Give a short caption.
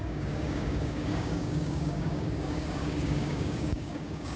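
Brother button-sewing machine with an automatic button feeder running.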